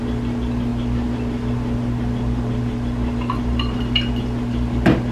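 A drinking glass set down on a cutting mat with one sharp knock about four and a half seconds in, after a few faint glassy clinks a second earlier, over a steady low hum.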